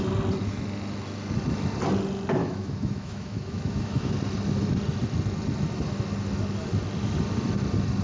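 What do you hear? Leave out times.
Semi-automatic hydraulic double-die paper plate machine running with a steady hum, with a few sharp knocks and clatter of its dies and paper sheets during pressing.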